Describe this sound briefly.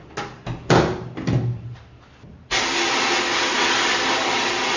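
Sandblasting cabinet at work.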